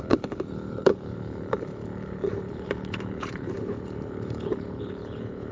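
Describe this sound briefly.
Short clicks and knocks of hands handling a plastic bait tub and fishing rod.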